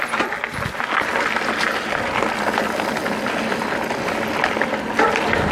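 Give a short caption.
Mountain bike being ridden over a dirt trail: steady tyre and wind noise with frequent sharp knocks and rattles from bumps.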